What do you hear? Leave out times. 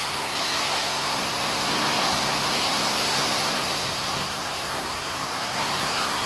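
Ocean surf breaking and washing up a sandy beach: a steady rush that swells and eases gently.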